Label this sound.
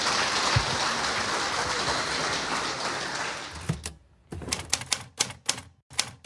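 audience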